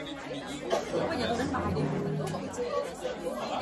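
Overlapping chatter of several people talking at once, a group conversation with no single voice standing out.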